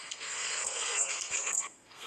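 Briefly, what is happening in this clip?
Recorded calls of several different bird species played back one after another, each clip starting and stopping abruptly.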